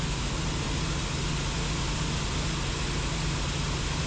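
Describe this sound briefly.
Helicopter in flight: loud, steady rotor and engine noise with a strong low drone.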